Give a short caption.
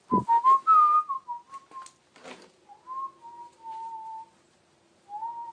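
A man whistling a tune in short, wavering phrases.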